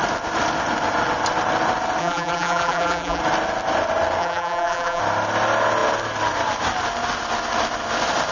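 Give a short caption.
A 1988 Porsche 911's air-cooled flat-six heard from inside the cabin while being driven hard through corners, its pitch falling and rising again and again as the driver lifts, shifts down and accelerates out.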